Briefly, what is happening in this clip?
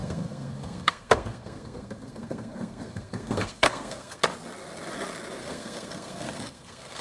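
Skateboard on asphalt.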